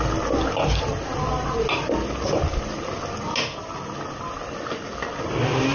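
Wooden spoon stirring a bottle-gourd and shrimp curry in a metal pot, over a low steady hiss, with a few light knocks of the spoon against the pot, the sharpest about three and a half seconds in.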